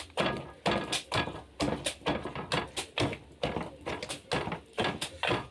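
Wire potato masher pounding cooked food in a stainless steel bowl: a steady run of knocks and metallic clinks, about two or three a second.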